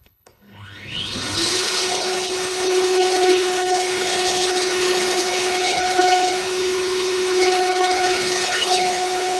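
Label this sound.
router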